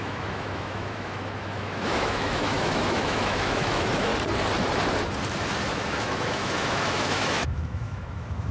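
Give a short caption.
Sea waves and wind.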